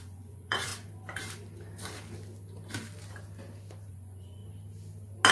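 Light knocks and clinks of a small bowl tapped against a stainless-steel mixing bowl to shake gram flour out, four light ones in the first three seconds and a louder clatter about five and a half seconds in.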